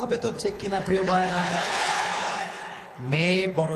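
A man's amplified voice, then a large crowd shouting back in unison for about a second and a half, loud and sustained before it fades, followed by a short rising call.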